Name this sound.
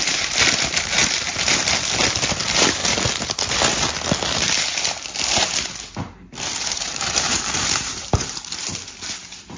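plastic bag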